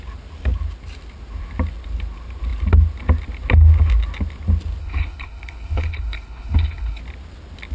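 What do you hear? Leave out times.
Footsteps and rustling through dry leaves and undergrowth, with irregular sharp snaps and cracks, and uneven low rumbling bumps on the microphone as the walker moves.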